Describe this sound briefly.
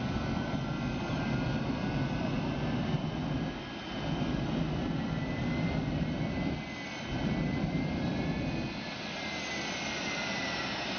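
Bone Shaker jet semi truck's jet engine running.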